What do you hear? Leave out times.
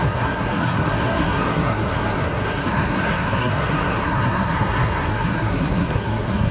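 Lamborghini Super Trofeo race car's V10 heard from inside the cockpit at racing speed. It pulls hard with the pitch rising slowly.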